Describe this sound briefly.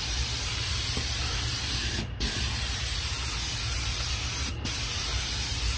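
Graco 395 Ultra airless paint sprayer's gun spraying paint through a 310 FFLP tip.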